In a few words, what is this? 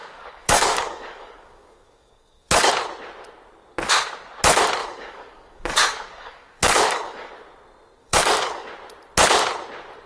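pistol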